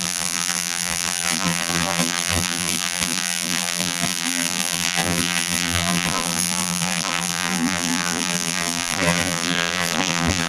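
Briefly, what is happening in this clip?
Hand-work on a bicycle: scattered clicks, taps and rubbing of tools and bike parts.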